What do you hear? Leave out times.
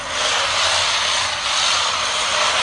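Kyosho Mini-Z AWD RC drift car driving and drifting on a laminate floor: the small electric motor and drivetrain make a steady whirring hiss.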